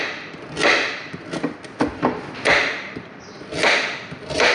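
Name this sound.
knife chopping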